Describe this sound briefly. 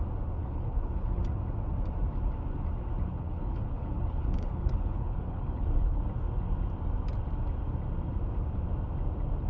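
Steady road noise of a car at highway speed, heard from inside the cabin: tyre and engine rumble, heaviest at the low end, with a few faint ticks.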